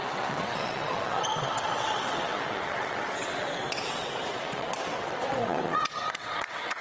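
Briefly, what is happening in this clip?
Background chatter of many voices in an echoing sports hall, with sharp clicks of badminton rackets striking the shuttlecock during play.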